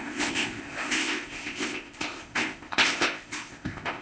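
Hands rummaging among folded paper slips in a stainless steel pot, then a paper slip being pulled out and unfolded: faint, irregular rustling and light scrapes.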